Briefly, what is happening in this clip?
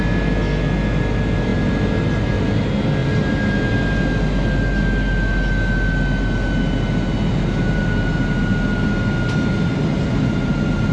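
Airbus A330 jet engines and airflow heard inside the passenger cabin: a steady loud rush.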